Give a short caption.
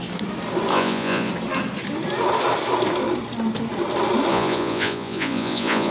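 Honda Zoomer-X scooter running, with a whirring gear noise from the crankcase and many small ticks and rattles over it.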